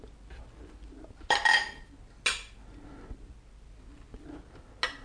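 Table knife scraping and clinking while sauce is spread onto a split baguette. There are short sharp scrapes in two small groups, about a second in and again near the end.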